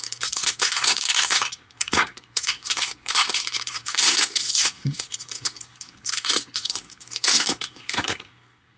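Foil wrapper of a Panini Contenders Draft Picks trading-card pack being torn open and crinkled by hand, in irregular crackling bursts that stop near the end.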